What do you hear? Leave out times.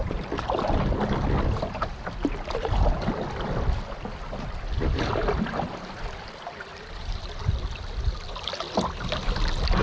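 Water rushing and splashing around a solo Esquif Echo canoe on a fast spring-melt river, swelling and easing irregularly.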